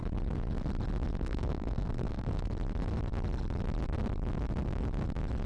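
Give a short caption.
Downhill skateboard running fast on asphalt: a loud, steady rush of wind over the microphone mixed with the rumble of the wheels on the road.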